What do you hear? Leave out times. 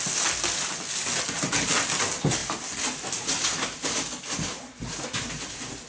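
Plastic stretch wrap film unrolling off a hand-held roll and being pulled around a cardboard box, crackling with many small pops as it stretches and rubs on the cardboard.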